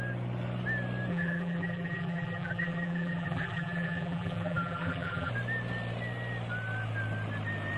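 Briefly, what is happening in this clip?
Tractor engine running steadily as a low drone, with a thin high tone wavering in pitch above it.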